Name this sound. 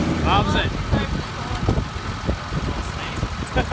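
car engine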